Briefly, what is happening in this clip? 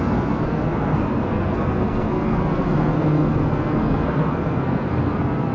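NSW TrainLink Endeavour diesel railcar set running its engines as it pulls away along the platform, the sound slowly fading.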